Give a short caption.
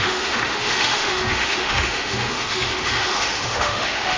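Chicken, onions and diced red peppers sizzling in a non-stick wok while a spatula stirs them, with frequent knocks and scrapes of the spatula against the pan.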